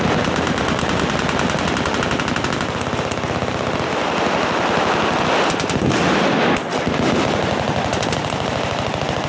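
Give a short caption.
Many machine guns firing at once from a firing line, a dense, continuous rattle of overlapping bursts with no break.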